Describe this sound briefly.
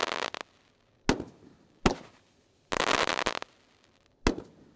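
Mammoth Crackle 2.25-inch firework cake firing its finale.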